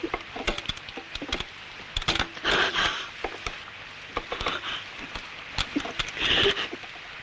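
A series of irregular knocks and clatters, with short rustling noises between them, as of objects being handled and moved about.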